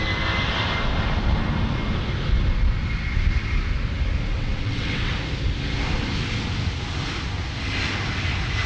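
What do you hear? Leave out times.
Boeing 767 jet engines spooling up to takeoff thrust.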